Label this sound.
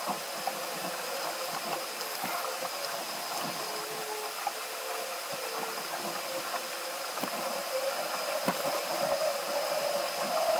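rushing water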